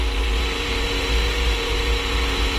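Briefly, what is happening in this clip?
Rans S-14 light aircraft's engine and propeller droning steadily in level cruise, with a heavy low rumble underneath and a few steady whining tones.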